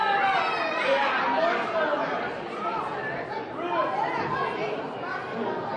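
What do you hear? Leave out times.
Wrestling crowd chattering and calling out, many overlapping voices.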